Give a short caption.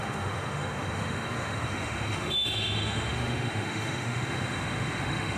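Steady city street traffic noise.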